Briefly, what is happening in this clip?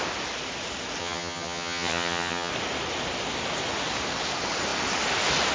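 Black Sea surf.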